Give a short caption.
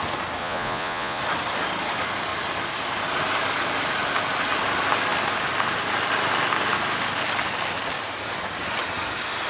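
Auto-rickshaw (tuk-tuk) engine running steadily as it drives along a road, heard from inside the open cabin with road and wind noise.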